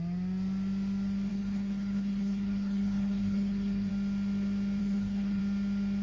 Sound effects > Objects / House appliances
Personal battery powered fan - 1
Subject : A small personal usb c battery powered fan. 4 Bladed about 5cm blade to blade. Date YMD : 2025 July 23 Early morning. Location : France indoors. Sennheiser MKE600 with stock windcover P48, no filter. Weather : Processing : Trimmed and normalised in Audacity.
4-blade, air, buzz, Fan, FR-AV2, hum, humm, Hypercardioid, MKE-600, MKE600, near, noise, Sennheiser, Shotgun-mic, Shotgun-microphone, Single-mic-mono, Tascam